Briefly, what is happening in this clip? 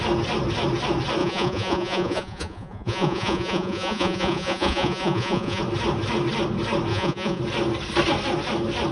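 1946 Chevrolet Fleetmaster's straight-six engine being cranked over on its starter motor, with a steady rhythmic chugging over the starter's whine, without catching.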